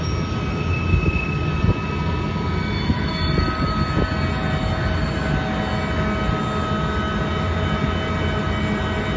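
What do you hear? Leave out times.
Steady rumble of a long freight train of tank cars rolling past.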